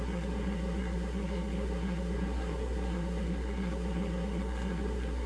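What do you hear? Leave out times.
Steady electrical mains hum with a stack of overtones and nothing else: the game sound has dropped out, leaving only the hum.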